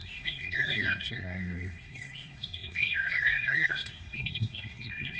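Many small wild birds chirping, with quick, overlapping high calls.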